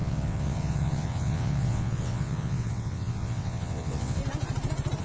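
Suzuki Raider 150 Fi motorcycle's single-cylinder engine running while riding along, a rapid steady low throbbing of its firing strokes that eases slightly in the middle.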